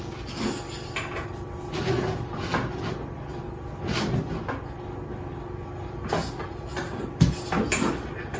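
Aluminium frame rails of an XTool D1 laser engraver being handled and fitted together: scattered clicks, knocks and sliding scrapes of metal parts, the loudest knock about seven seconds in.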